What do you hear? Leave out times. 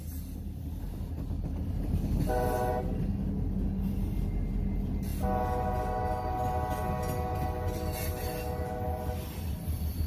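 Locomotive air horn sounding the grade-crossing signal, long, long, short, long, the last blast the longest, over the low rumble of the approaching train.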